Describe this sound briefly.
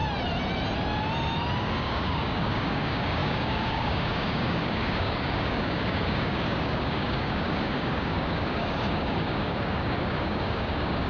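Dodge Charger Hellcat's supercharged V8 accelerating.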